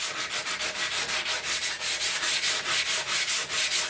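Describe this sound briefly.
Sandpaper rubbed by hand, back and forth, along a steel Mauser 98K bayonet scabbard.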